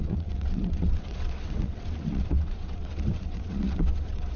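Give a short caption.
Heavy rain falling steadily.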